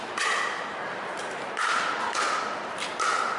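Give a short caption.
Pickleball paddles striking a hard plastic pickleball in a fast rally.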